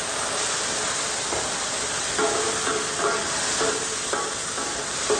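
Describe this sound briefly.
Soy-and-brown-sugar sauce hitting a hot wok of fried pork and scallions over high heat and sizzling hard, a steady loud hiss as a wooden spatula stirs it through.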